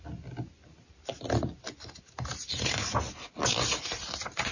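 A paper page of a book being turned by hand: soft scrapes and rustles, with a louder stretch of rustling in the second half as the page lifts and flips over.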